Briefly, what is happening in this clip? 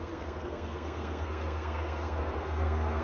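Eurocopter Tiger attack helicopters, twin-turbine, flying low at a distance: a steady rotor and turbine drone with a deep low rumble.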